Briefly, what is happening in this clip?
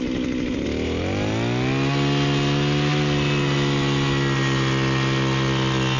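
Small gas engine of a Viper Quick-Start ice auger idling.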